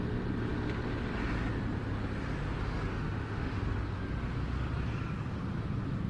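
Motorbike riding along at a steady pace: its engine running with wind and road noise, even throughout.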